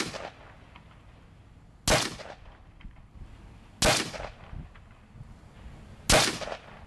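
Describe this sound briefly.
DPMS AR-15 rifle in .223 fired in slow, single aimed shots.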